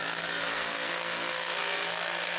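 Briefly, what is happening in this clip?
Makita JV001G 40V XGT barrel-grip jigsaw running steadily while it cuts a curve through 45 mm timber at a 45-degree bevel, on its highest orbital setting with an old blade.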